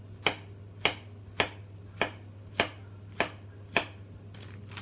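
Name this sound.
plastic bag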